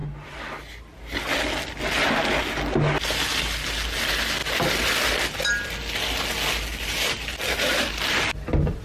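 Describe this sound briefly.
Unboxing of a Tefal Powermix mini blender: the cardboard box is opened and the parts are pulled out and set down on a table with knocks and clicks, two of them louder.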